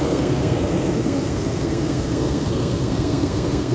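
A hot air balloon's propane burner firing, a loud steady rushing noise that has just cut in.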